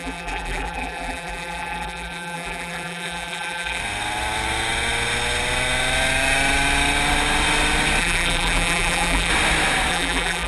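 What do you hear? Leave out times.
Racing kart engine heard from on board through a lap, the revs climbing steadily along the straights and falling away into the corners. There are two long rises.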